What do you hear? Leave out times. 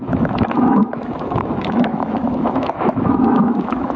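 Underwater recording through a camera housing.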